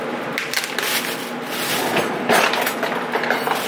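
Rustling with a few short clicks and knocks as items are handled on a kitchen counter. The loudest knock comes about two seconds in.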